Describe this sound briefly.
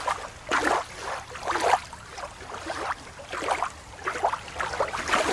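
Water splashing and sloshing in short, irregular bursts throughout.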